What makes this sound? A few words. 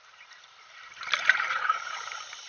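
water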